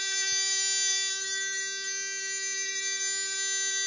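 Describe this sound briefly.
Homemade electro-fishing machine (DIY fish stunner) switching on and running with a steady high-pitched electrical whine and hiss.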